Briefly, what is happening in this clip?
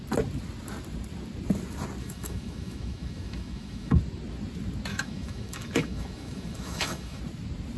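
Cooking sounds around a steel frying pan of simmering soup on a camp stove: a scattering of sharp clicks and taps from utensils, chopsticks and a seasoning pouch, over a faint steady background.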